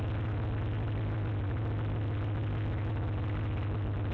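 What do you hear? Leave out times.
A vehicle engine running loud and close to the microphone at a steady, unchanging pitch.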